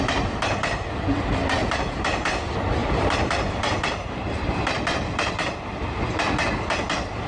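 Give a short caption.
EMD WDG4 diesel locomotive working hard as it approaches, with a heavy low drone.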